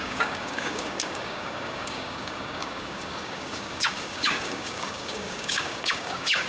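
Young puppies giving a series of short, high squeaks, each dropping quickly in pitch, seven of them in quick succession in the second half, with a few faint ticks before.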